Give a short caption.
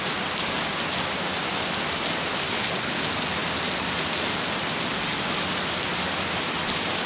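Steady rain falling, an even hiss of drops with faint scattered ticks.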